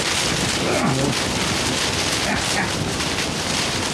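Leaves and branches rustling with footsteps as someone pushes through dense forest undergrowth, with the loudest crackles in the first half second. Brief cry-like sounds come about a second in and again about halfway through.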